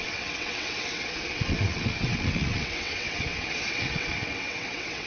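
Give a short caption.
Water gushing from the overflowing tender of Merchant Navy class steam locomotive 35006 and splashing onto the track, heard as a steady hiss.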